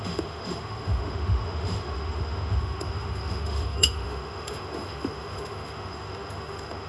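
Metal spoon clinking and scraping against a ceramic soup bowl as it scoops through soup, with a few sharp clinks, the brightest about three and a half seconds in. Soft low handling thumps and a faint steady hum lie underneath.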